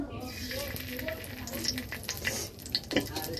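Bay leaves and a spice paste sizzling in hot oil in a wok. A dense sizzle sets in about half a second in, with many sharp crackles and pops.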